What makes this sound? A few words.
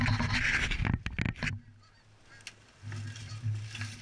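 goose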